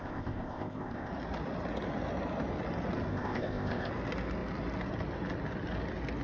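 Toy train running along its track: a steady rumbling whir with scattered light clicks from the wheels and cars.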